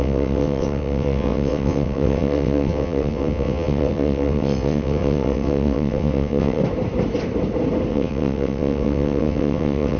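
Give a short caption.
Indian Railways ICF passenger coach running along the track, heard from on board: a steady rumble of wheels on rails with occasional sharp clicks.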